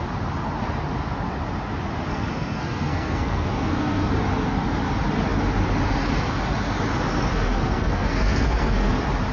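Road traffic going by on a city street: a steady mix of engine and tyre noise, swelling as a vehicle passes close about seven and a half to eight and a half seconds in.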